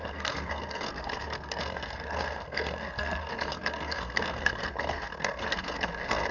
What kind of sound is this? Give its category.
Sound effects > Objects / House appliances